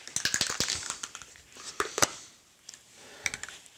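Scattered light clicks and paper crinkling as a spray-paint can is handled over a sheet of newspaper, with one sharper click about two seconds in.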